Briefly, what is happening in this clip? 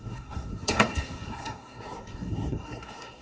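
Footsteps, scuffs and rustling of a handheld phone moving over a concrete and rebar slab.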